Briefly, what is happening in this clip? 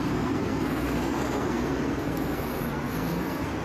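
Street traffic.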